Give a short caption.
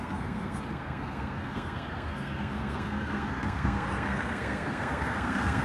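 City street ambience: a steady rumble of vehicle engines and traffic.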